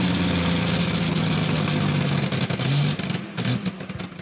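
Off-road vehicle's engine running hard at steady revs, then dropping in pitch and fading away about three seconds in.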